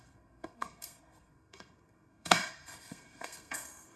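Kitchen knife slitting the packing tape on a cardboard box, then the cardboard flaps pulled open: a few short scrapes and clicks, with one sharp, loud crack of cardboard about two and a half seconds in.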